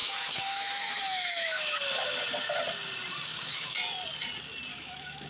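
Angle grinder running at full speed, then switched off about a second in: its whine falls steadily in pitch as the disc spins down. A sharp clack around three and a half seconds in, the grinder being set down on concrete.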